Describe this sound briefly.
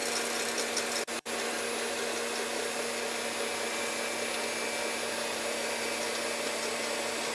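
KitchenAid Heavy Duty stand mixer running, its wire whisk beating egg whites in a stainless steel bowl as hot sugar syrup is poured in to make an Italian meringue. A steady motor hum and whirr.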